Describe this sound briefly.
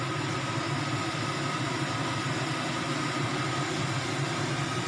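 Tomato sambal sizzling and bubbling in a frying pan as it is stir-fried, over a steady low hum.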